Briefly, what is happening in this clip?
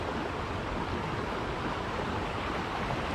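Creek water rushing over rocks in a shallow riffle: a steady rush, with a couple of faint ticks.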